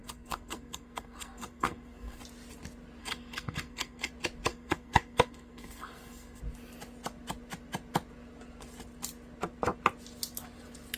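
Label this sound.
sponge dauber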